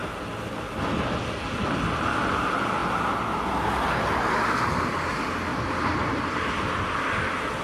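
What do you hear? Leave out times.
Wind rushing over the microphone and road noise of a bicycle riding on tarmac.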